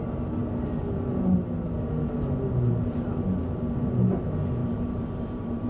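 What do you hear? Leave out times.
Duewag B80D light-rail car running, heard from on board.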